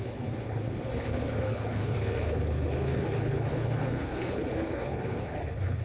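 Low vehicle rumble that swells to a peak about two and a half seconds in and then fades, as a vehicle passes.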